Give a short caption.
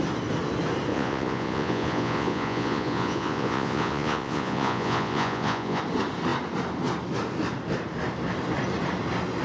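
Freight train flatcars rolling past: a steady, loud rumble of steel wheels on rail.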